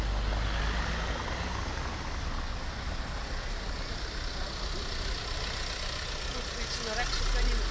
Brugge, België - Short stroll through Bruges.
Short stroll through the touristic centre of Brugge.
Zoom H2 with Sound Professionals SP-TFB-2 binaural microphones.